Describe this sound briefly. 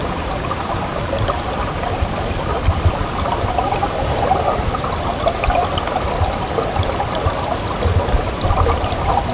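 Stream current flowing over boulders, heard through a submerged camera: a steady, dull burbling rush with scattered low knocks.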